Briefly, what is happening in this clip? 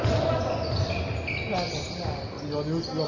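Basketball dribbling and bouncing on a hardwood court amid squeaking sneakers during live play, with shouting voices, all echoing in a large indoor sports hall.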